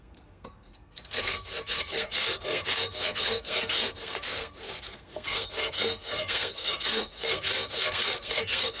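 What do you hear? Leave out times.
Silky BigBoy folding saw cutting through a small log: a few starting strokes.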